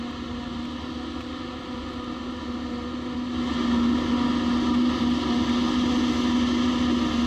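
New Holland tractor engine running under load, driving a PTO-powered JF 1000 forage harvester that chops standing corn for silage; a steady mechanical hum with an even rush of noise. It gets louder about three and a half seconds in.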